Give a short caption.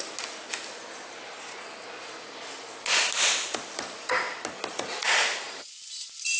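Metal lathe work on a round steel plate.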